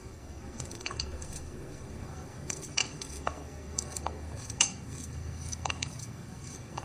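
A knife cutting raw green mango into small pieces in the hand, over a bowl: scattered small crisp clicks and taps as the blade goes through the firm flesh and pieces drop into the bowl, over a low steady hum.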